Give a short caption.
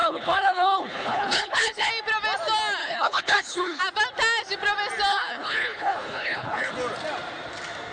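Shouting voices and crowd chatter echoing in a large hall.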